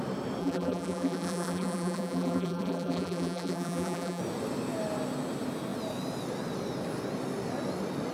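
Radio-controlled scale model John Deere 6850 forage harvester driving: a steady motor noise with a low hum in the first half and a thin high whine that wavers in pitch in the second half.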